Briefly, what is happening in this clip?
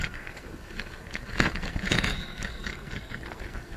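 Bicycle rattling and knocking as it rolls over platform paving, heard from a camera mounted on the bike.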